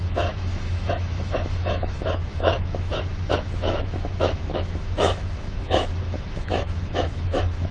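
Hedgehogs' courtship snorting: short, rapid huffs repeated about two to three times a second without a break. A steady low hum runs underneath.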